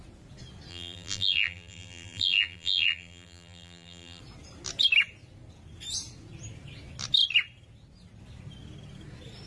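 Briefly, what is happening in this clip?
Male prenjak lumut, a rufous-capped tailorbird, giving its breeding-season call to attract a female: short, sharp notes that slide down in pitch, singly or in quick pairs.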